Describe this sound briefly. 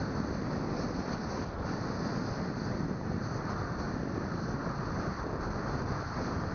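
Steady wind rush on the microphone of the onboard camera of a Bixler 2 RC foam plane in flight, with no motor whine.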